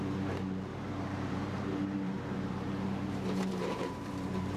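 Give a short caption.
Husqvarna YTH22V46 lawn tractor's V-twin engine running steadily under load while its mower deck cuts tall grass and brush, with a few brief knocks.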